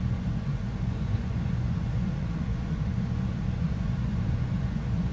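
Steady low background rumble, with no distinct events in it.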